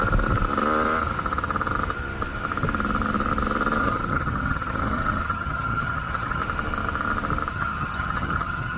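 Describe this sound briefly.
Kawasaki KDX220 two-stroke dirt bike engine running under load while riding a trail, its revs rising and falling with the throttle.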